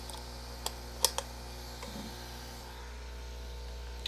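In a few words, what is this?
multimeter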